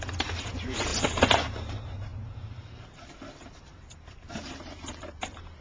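Handling and rummaging through boxed refrigeration parts: a cardboard filter-drier box rustling and rubbing against other boxes for the first two seconds over a low hum, then a few light clicks and knocks.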